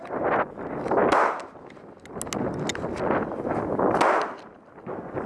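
Gunshots from other shooters on the range: two sharp reports about three seconds apart, each with a short echo, and fainter cracks between them.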